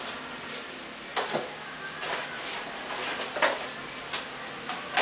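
Cardboard accessory box being handled and opened by hand: about four short scrapes and rustles of cardboard a second or so apart.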